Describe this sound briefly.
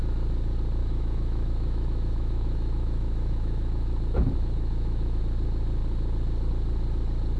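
A steady low mechanical hum and rumble, unchanging in level and pitch.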